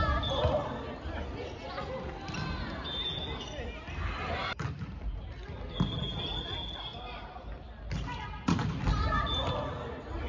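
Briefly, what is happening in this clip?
Volleyball play in a large gymnasium hall: a volleyball is struck by hands and hits the floor with sharp slaps, several times spread through the stretch. Players' shouts and calls come in between.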